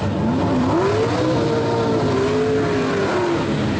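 A first-generation Chevrolet Camaro drag car's engine doing a burnout at the starting line. The revs climb about half a second in, hold high for a couple of seconds while the rear tyres spin and smoke, then drop near the end.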